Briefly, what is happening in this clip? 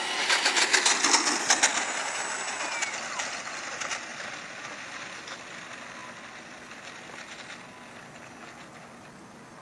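Multi-blade electric ducted fan of a Freewing F-16 RC jet, whining like a small turbine as the plane comes in low to land.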